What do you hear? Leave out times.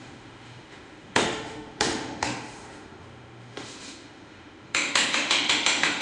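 Hammer tapping an aluminium G-profile handle onto the top edge of a kitchen drawer front. Three separate knocks come first.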